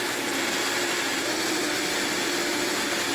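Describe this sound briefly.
High-powered countertop blender pureeing whole onion and Roma tomatoes. After a few light clicks of the lid and tamper.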